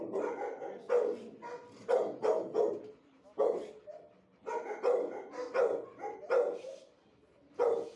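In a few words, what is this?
dog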